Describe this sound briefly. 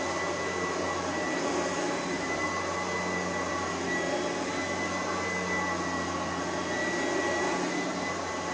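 Oreck Edge upright vacuum cleaner running while being pushed across carpet: a steady high motor whine over the rush of air, with a low hum underneath.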